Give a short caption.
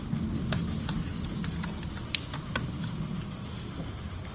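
Wiring harness being handled over an engine, with faint plastic clicks and rustling as fuel injector connectors are pushed onto the injectors.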